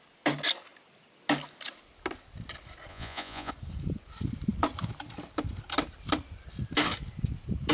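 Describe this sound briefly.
Machete chopping and knocking on bamboo and wood: a few separate sharp knocks.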